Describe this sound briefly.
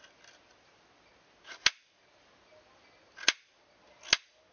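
Kitchen knife cutting peeled potatoes on a wooden cutting board.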